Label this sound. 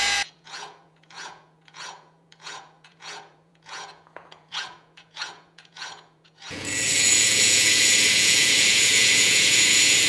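hammer and grinders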